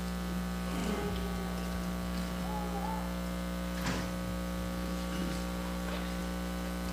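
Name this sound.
mains hum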